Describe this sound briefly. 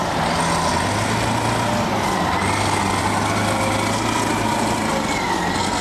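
Caterpillar 631E wheel tractor-scraper working close by: its big diesel engine runs hard, its pitch stepping up and down. A wavering high-pitched whine and squeal sits over the engine sound.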